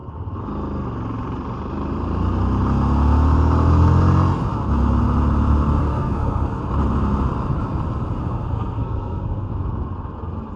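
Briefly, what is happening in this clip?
Kawasaki Ninja 250R motorcycle engine accelerating.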